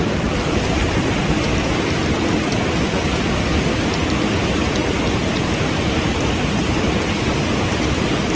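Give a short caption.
Steady, even rush of flowing water from a small mountain-stream waterfall.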